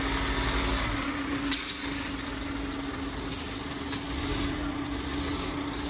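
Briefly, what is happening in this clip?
Scania G480 tractor unit's 13-litre straight-six diesel idling steadily.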